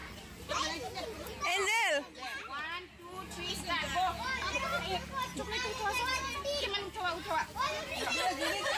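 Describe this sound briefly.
Young children's voices chattering and calling out.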